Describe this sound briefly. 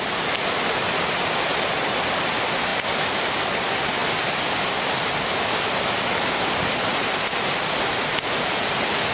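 Steady rushing of Class IV whitewater rapids, a loud, even hiss that holds at one level throughout.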